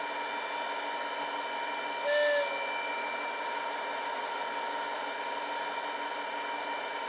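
DCC sound decoder in a Bachmann Class 57 model locomotive playing the diesel engine idling steadily through its small speakers, with one short horn toot about two seconds in.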